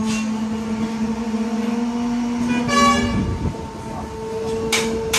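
A steady engine hum, with a short vehicle horn toot about two and a half seconds in followed by a low rumble, and two sharp clicks near the end.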